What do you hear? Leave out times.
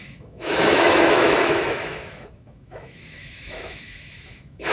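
A latex party balloon being blown up by mouth: four long breathy blows into it, with quieter in-breaths between.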